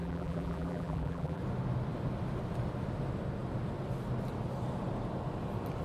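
Steady road and engine noise heard from inside a Peugeot car cruising on a motorway at about 130 km/h on cruise control, a continuous rush with a low, even hum underneath.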